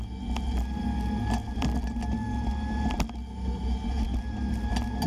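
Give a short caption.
Bobcat E10 mini excavator's diesel engine running under load while digging.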